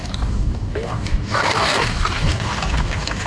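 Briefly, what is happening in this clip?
Shallow seawater sloshing and splashing in four short bursts as an arm works down into a mantis shrimp burrow to flush the shrimp out.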